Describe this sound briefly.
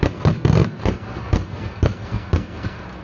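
Daytime fireworks display.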